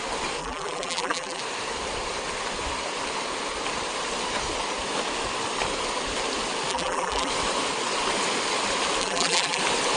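Shallow stream flowing over stones: a steady rush of running water that grows slightly louder toward the end.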